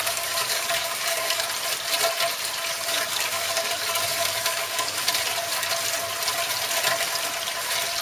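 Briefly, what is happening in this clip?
Rain pattering on a car windshield: a steady hiss of water with many small, irregular taps of drops, over a faint steady hum.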